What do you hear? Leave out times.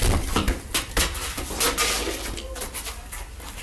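Repeated thuds and knocks of a soccer ball being kicked and bouncing on a concrete floor and against a wall, over a steady low rumble.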